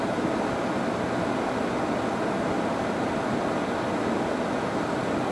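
Steady heavy rain, with car tyres hissing and splashing through standing water on the road.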